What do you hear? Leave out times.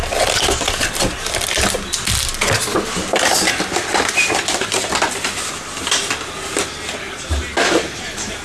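Handling of a cardboard card box and a foil pack of 2023 Absolute Football cards.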